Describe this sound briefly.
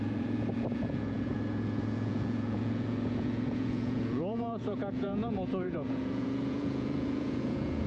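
Yamaha Ténéré 700's parallel-twin engine running as the motorcycle rides through city traffic, its pitch rising and falling with the throttle, over steady wind and road noise. A short wavering tone cuts in briefly late on.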